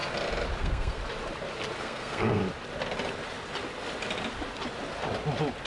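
Steady rumble and hiss of wind and water on a sailboat under way, with a short grunt about two and a half seconds in and a few more small grunts near the end.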